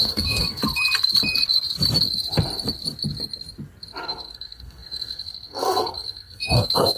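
Night insects chirring in a steady high trill that breaks off briefly about halfway through, over irregular knocks and rustles of rod and tackle handling in a boat while a catfish is played. Three short beeps sound about half a second in.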